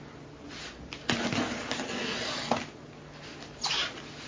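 Scissor blade slitting the packing tape along a cardboard box's seam: a scraping rasp lasting over a second, with a short scrape before it and another near the end.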